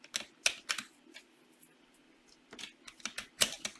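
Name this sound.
cable handling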